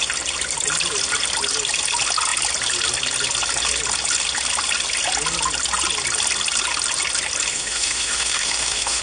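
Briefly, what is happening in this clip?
Mountain valley stream flowing steadily, its water trickling and splashing without a break.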